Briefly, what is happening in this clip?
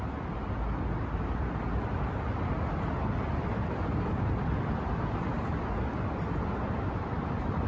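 Steady road traffic noise: a continuous low rumble of cars and highway traffic.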